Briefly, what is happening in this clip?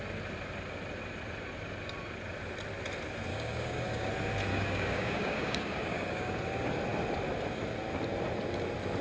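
Steady road traffic noise at a city junction.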